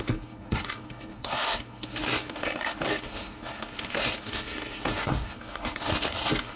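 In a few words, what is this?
foil wrappers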